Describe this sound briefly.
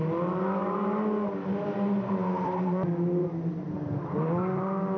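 Formula Ford single-seater racing car's engine revving hard and dropping back again and again as it is thrown through tight slalom turns between cones, with short bursts of tyre squeal.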